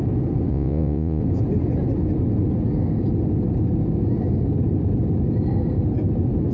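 Steady low rumble of a jet airliner in flight, engine and airflow noise heard inside the cabin at a window seat over the wing.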